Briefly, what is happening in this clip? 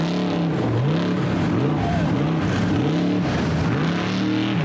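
Rock bouncer buggy engines revving hard in repeated surges, the pitch swinging up and down over and over as the buggies climb a muddy hill with their tyres throwing dirt.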